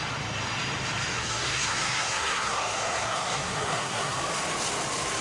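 Jet airliner's twin turbofan engines on landing: a steady jet rush with a thin whine that slowly falls in pitch. The sound cuts in and out abruptly.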